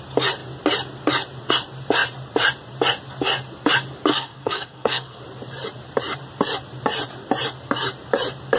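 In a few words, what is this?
knife stropping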